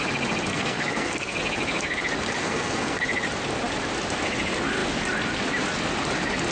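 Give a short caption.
Steady heavy rain falling on foliage and wet pavement, an even hiss of drops.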